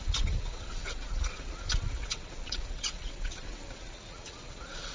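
Close mouth sounds of someone eating rice and chicken: wet clicks and smacks while chewing, the loudest just after the start and a few more scattered after it. A steady high-pitched whine runs behind.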